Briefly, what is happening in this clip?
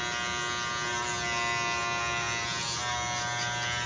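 Electric hair clipper buzzing steadily as it cuts hair.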